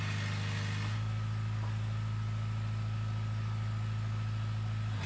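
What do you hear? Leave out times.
An engine running steadily.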